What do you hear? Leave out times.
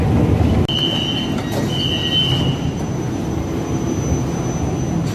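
Underground metro train running: a steady low rumble.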